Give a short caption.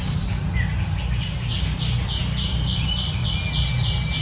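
Insects calling in rapid, high pulsed trills that start and stop in bouts, with a few short bird chirps.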